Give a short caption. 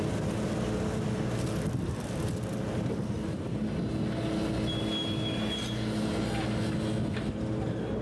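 Steady mechanical drone of diesel engines and deck machinery at a fishing quay, from the boat hoisting its catch and from lorries.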